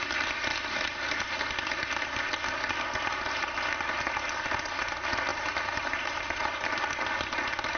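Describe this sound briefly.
An audience applauding, with steady clapping from a roomful of people.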